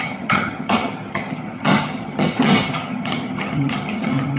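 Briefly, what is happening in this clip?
Sharp clicks and knocks of plastic parts as an electric iron's handle is seated.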